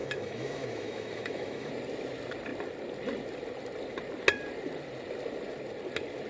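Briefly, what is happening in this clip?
Creek rapids rushing steadily.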